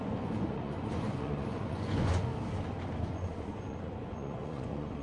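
Inside the back of a 2003 Neoplan AN459 articulated bus: its Caterpillar C-9 diesel engine running with a steady low rumble, briefly louder about two seconds in.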